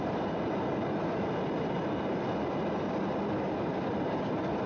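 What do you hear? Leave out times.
Steady cabin noise of an Embraer 170 climbing out: the roar of its wing-mounted GE CF34 turbofans and rushing air, heard from inside the cabin at the window seat over the wing. The level is even throughout, with faint steady whining tones above the roar.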